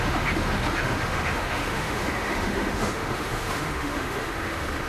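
Steady engine and tyre noise of a car driving on a paved road, heard from inside the cabin.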